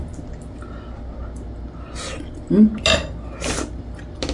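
Tableware being handled: a spoon scraping and clinking on a plate, then a few sharp clinks and clatters about three seconds in as a plastic food container is picked up.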